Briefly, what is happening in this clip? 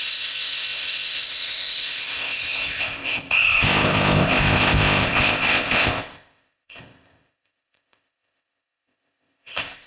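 Cordless 20V HVLP paint sprayer running.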